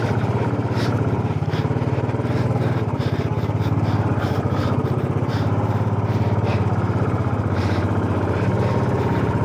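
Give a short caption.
Royal Enfield single-cylinder motorcycle engine running steadily at low revs, rising and falling a little, with frequent short clicks and rattles over it.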